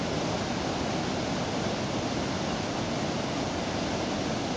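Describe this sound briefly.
Waterfall.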